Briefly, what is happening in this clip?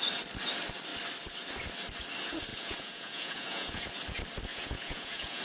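Oxy-fuel cutting torch with a Harris cutting tip hissing steadily as its flame cuts steel plate.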